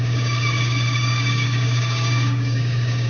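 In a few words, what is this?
bandsaw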